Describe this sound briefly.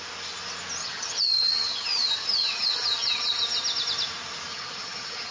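Outdoor insect chorus: a steady high-pitched buzz that fades in and out.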